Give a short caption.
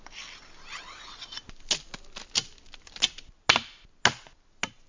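Machete cutting tapping channels into the bark of a chicle tree (Manilkara) to bleed its latex.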